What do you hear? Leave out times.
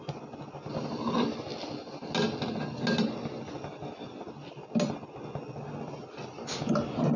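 A plate and a non-stick frying pan knocking together as a half-cooked omelette is slid from the plate back into the pan to cook its other side: three sharp knocks.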